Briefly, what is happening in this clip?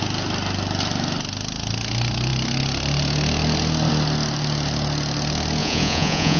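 Small gasoline engine of a chipper-shredder running steadily.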